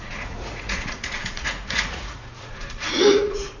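Pick-up sticks (Mikado) being handled on a tabletop: scattered light clicks and taps as the sticks knock against each other and the table.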